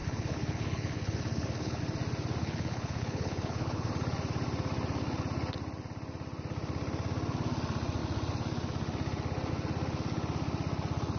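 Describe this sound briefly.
Small engine of a garden-tractor mud romper running hard at a steady throttle while its rear tire churns through wet mud and slush.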